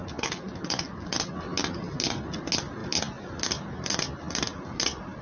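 Sharp plastic clicks in a steady run, about two to three a second, as a finger taps and presses the purple butterfly latch of a pink plastic toy compact mirror.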